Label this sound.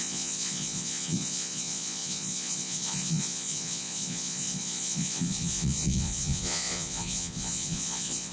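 abrasive strip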